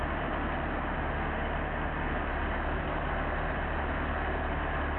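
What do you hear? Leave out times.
Large Makita router with a surfacing (planer) bit running steadily as it is pushed across a walnut slab on a router planing sled, flattening the rough-sawn surface. It is loud.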